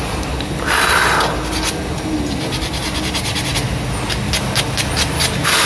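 Sandpaper rubbing on a small hand-made action-figure ball joint, sanding it round: a scratchy stroke about half a second in and a louder one near the end, with faint light ticks between.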